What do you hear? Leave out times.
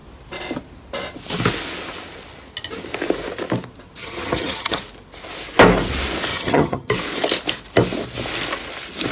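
Hands squishing sticky clear slime, with scattered small clicks and pops.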